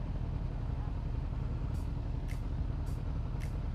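Motorcycle engines idling at a standstill as a steady low rumble, the Suzuki GSX-R750's inline-four loudest. From about halfway through, a light ticking comes in at roughly two a second.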